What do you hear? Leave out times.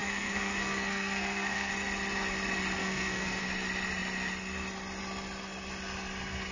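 Electric motor and geared transmission of a Tamiya 1/14 6x6 RC truck running with its wheels in the air.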